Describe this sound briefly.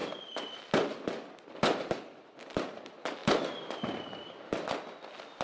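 Many fireworks going off together: a rapid, overlapping run of bangs and crackles from aerial shells and firecrackers.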